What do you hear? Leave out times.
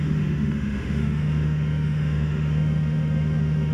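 Motorboat engine running steadily under load.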